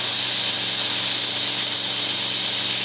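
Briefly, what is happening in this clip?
Belt grinder running steadily: a constant hiss from the belt with a low motor hum underneath.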